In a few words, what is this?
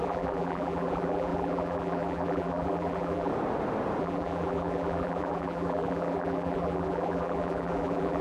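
noise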